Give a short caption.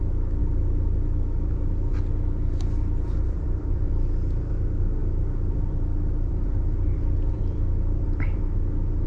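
Steady low background rumble with a faint steady hum, and a few faint short scratches of a pen on sketchbook paper.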